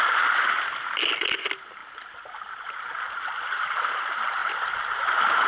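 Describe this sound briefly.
Small sea waves lapping on a pebble shore: water sloshing and gurgling among the stones with many small clicks, swelling in three slow washes.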